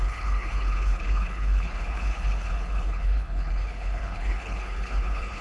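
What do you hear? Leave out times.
Small petrol strimmer engine powering a go kart, running hard with its pitch dipping and climbing again several times as the throttle is eased and reopened, over a heavy low rumble of wind on the microphone.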